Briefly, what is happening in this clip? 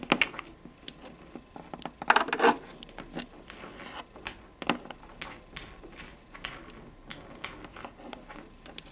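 African grey parrot moving about on a wooden tabletop: scattered small clicks and taps from its beak and claws.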